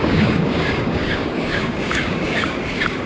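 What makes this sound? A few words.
fishing reel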